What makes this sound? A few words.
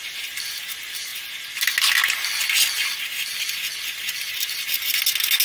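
marker pen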